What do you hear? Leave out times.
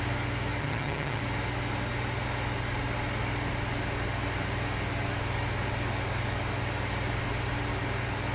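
Steady home-office room noise.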